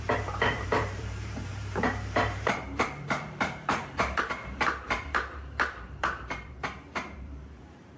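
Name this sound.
knocking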